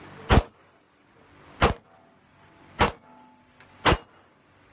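Glock 17 9mm pistol firing 115-grain Tula rounds in a timed string: four sharp shots a little over a second apart, with a fifth starting right at the end.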